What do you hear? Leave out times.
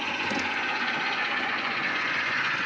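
Model Ruston PWM diesel shunter running, its sound decoder playing a Wheeltappers Ruston diesel engine sound through the small onboard speaker.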